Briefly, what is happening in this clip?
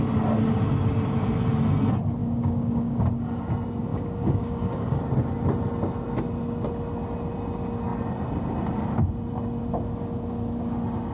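A small fishing boat's engine running with a steady hum, with a few knocks.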